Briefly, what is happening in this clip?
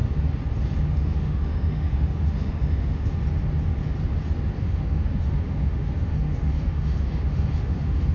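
Ferry's engines and machinery running, heard on board: a steady low rumble with a faint, steady whine above it.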